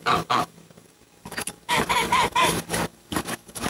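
Domestic poultry calling quietly: a quick series of short calls that rise and fall, about two seconds in, after a few faint clicks near the start.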